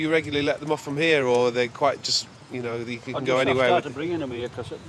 Walking Holme Pigeons
An old boy letting off homeing pigeons from a basket at the back of his car.